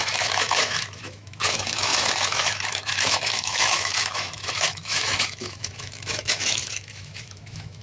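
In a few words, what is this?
plastic packet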